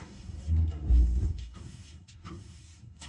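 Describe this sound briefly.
A cloth is wiped and scrubbed over the enamel top and burners of a gas stove in irregular strokes, with knocks and clinks between them.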